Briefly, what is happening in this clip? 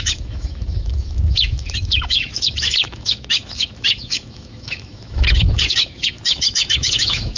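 A flock of Eurasian tree sparrows chirping.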